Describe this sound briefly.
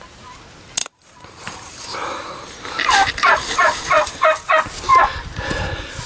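Farm poultry calling.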